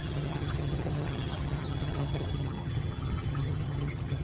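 Thick kadhi pouring in a steady heavy stream from a plastic drum into a large aluminium cooking pot.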